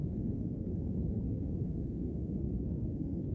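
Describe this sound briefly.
Steady padded white noise: a muffled, deep rushing hiss with almost no treble.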